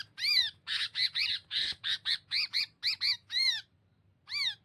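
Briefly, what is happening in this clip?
Sooty-headed bulbul held in the hand giving short harsh squawks, the distress calls of a handled bird.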